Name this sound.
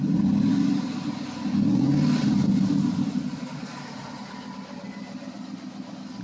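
truck exhaust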